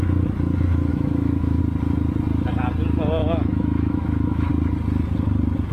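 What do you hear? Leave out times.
Motorcycle engine running steadily under way at an even speed.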